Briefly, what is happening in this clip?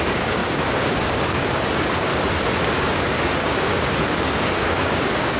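Mountain stream running over rocks and a small cascade: a steady, even rush of water.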